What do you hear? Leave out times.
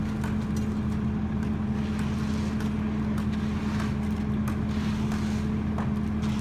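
Diesel engine of a concrete truck running at a steady speed with a constant hum, with scattered clicks and knocks over it.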